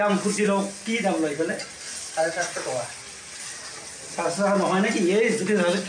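Food frying and sizzling in a metal pan on a portable gas stove while a spatula stirs it, with men talking over it.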